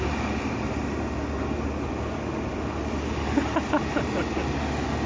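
Air-conditioning or refrigeration condensing unit running steadily just after starting, its compressor and condenser fan giving a constant hum. It was restarted with a jumper bypassing a melted fuse holder. A few brief high chirps come about three and a half seconds in.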